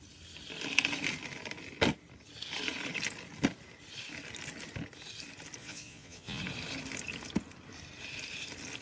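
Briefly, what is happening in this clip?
Wet, glitter-coated green floral foam being broken and crushed by hand: irregular crunching and crackling with frequent sharp snaps as the foam crumbles.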